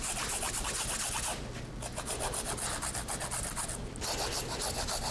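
Peeled cassava root being grated by hand on a flat handheld grater: quick rasping strokes, several a second, with a brief pause about one and a half seconds in and a shorter one about four seconds in.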